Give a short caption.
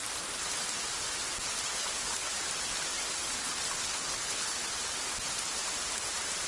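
Steady rain falling, an even hiss that holds the same strength throughout.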